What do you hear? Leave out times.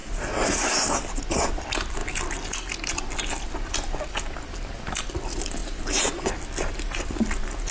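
Close-miked eating of braised pork ribs.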